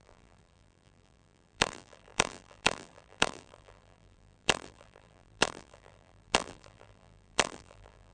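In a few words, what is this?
pistol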